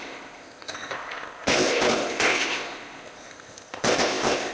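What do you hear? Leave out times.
Unbranded consumer firework cake firing its shots: a run of sharp bangs, often two or three in quick succession.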